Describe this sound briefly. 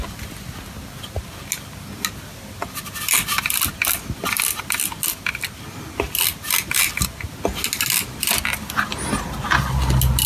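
Hands rubbing and pressing a thin black plastic terrain base against a polystyrene board while fixing it with double-sided tape: irregular bursts of scratchy rubbing, crinkling and scraping with short pauses between, and a few dull knocks.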